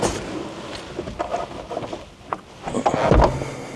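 A single sharp thump a little over three seconds in, over faint background noise and a few light clicks.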